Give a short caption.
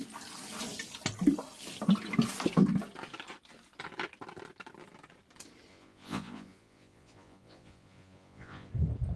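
Hands working compost in a plastic potting tray while sowing seed trays.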